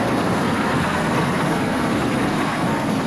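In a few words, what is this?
helicopter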